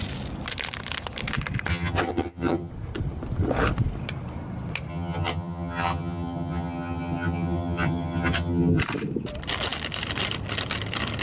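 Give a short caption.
Plastic lure packets crinkling and rustling, with sharp clicks and knocks from a clear plastic tackle box as soft-plastic baits are handled and dropped into its compartments.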